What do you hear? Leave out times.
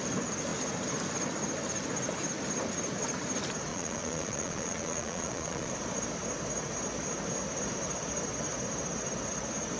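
Steady rushing of a shallow river flowing over stones, with a steady high whine on top.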